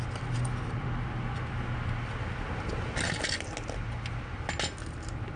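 Light metallic clinks and a short rattle from metal clutch parts being handled on a manual gearbox, about three seconds in and again near five seconds, over a steady low hum.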